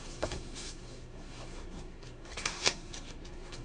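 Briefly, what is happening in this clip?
Cardboard trading-card boxes (Topps Triple Threads) being handled and opened by hand: scattered rubbing and scraping of cardboard against fingers and the tabletop, with a few sharp clicks.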